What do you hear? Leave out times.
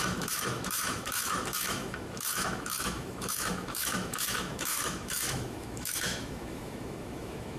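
Hand ratchet with a 9/16 deep-well socket on a 6-inch extension clicking as it turns the nuts that hold the master cylinder to the brake booster. A few scattered clicks come first.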